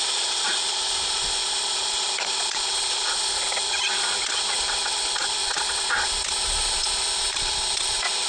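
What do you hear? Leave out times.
Pneumatic nail gun firing nails into the joints of plywood speaker-box panels.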